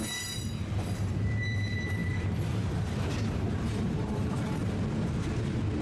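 Double-stack intermodal freight train's well cars rolling past with a steady low rumble of steel wheels on rail. Short high-pitched wheel squeals come about half a second in and again around one and a half seconds in.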